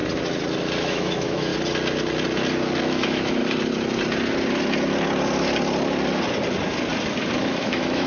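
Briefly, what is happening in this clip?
Go-kart's small engine running steadily as the kart drives across a grassy field.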